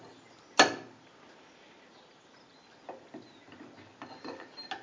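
Flat steel plates of a homemade rotary disc valve being laid onto the stack: one sharp metallic clink about a second in, then a few lighter knocks and scrapes of metal on metal near the end.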